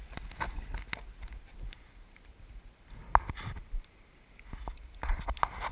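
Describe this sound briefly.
Shallow seawater splashing and lapping against a camera held at the water's surface: irregular small splashes over a low rumble.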